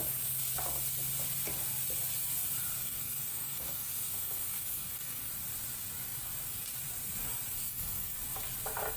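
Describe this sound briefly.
Oil sizzling in a nonstick frying pan.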